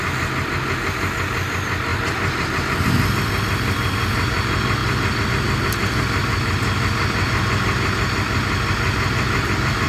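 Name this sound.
engine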